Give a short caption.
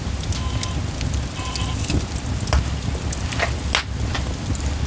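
Wood fire burning in a fireplace: a low steady rumble of flame broken by sharp crackling pops, half a dozen of them loud.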